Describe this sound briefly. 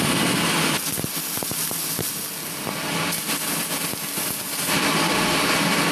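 Electric arc welding on steel fence bars.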